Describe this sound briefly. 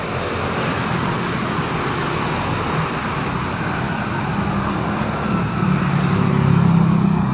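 Street traffic: a steady rumble of vehicle engines and tyres.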